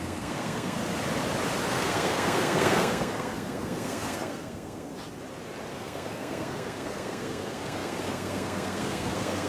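Ocean surf: a wave's rush swells to a peak about two and a half seconds in and falls away, then a steady wash of water continues.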